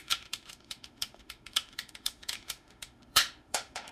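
Handheld ratcheting PEX tubing cutter being squeezed through red PEX tubing: rapid plastic clicks, about five a second, then one loud snap about three and a half seconds in as the blade cuts through the tube.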